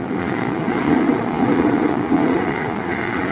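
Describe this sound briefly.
Keio Line commuter train passing over a level crossing.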